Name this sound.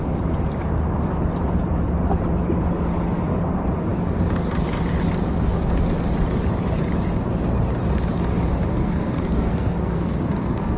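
ambience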